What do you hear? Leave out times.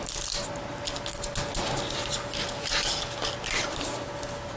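Card stock being handled and the paper backing peeled off small adhesive foam pads: several short, faint scratchy rustles.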